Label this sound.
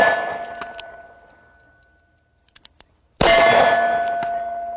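pistol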